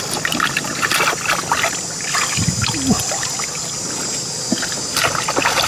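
Hands splashing and sloshing in shallow muddy water, with scattered small splashes and drips as catfish are grabbed from the mud.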